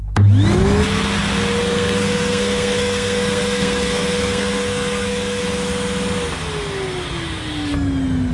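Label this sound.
vacuum cleaner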